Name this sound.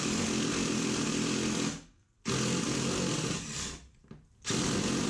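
cordless drill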